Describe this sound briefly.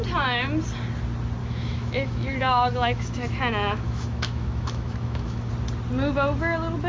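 A woman's voice in four short, high-pitched phrases, with a steady low hum underneath throughout.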